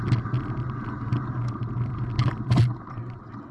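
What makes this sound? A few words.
mountain bike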